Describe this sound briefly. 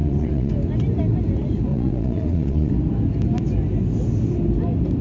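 Steady roar of engine and airflow noise inside a jet airliner's cabin as it descends to land.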